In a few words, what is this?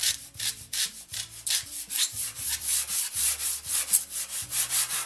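sanding block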